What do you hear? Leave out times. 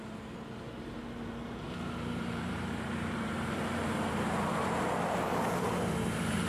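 Heavy truck-and-trailer units' diesel engines pulling uphill. A steady low engine drone from a truck climbing away fades slightly.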